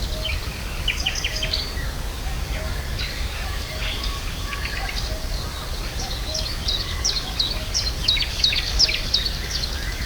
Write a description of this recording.
Binaural recording. A lot of different birds (like the Cuckoo), planes, children playing, the almost white noise of leaves in the wind. Zoom H2 recorder with SP-TFB-2 binaural microphones.